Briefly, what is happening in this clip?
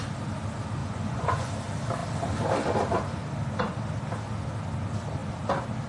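Chickpeas frying in oil in a stainless steel skillet, sizzling steadily as they are stirred with a wooden spoon.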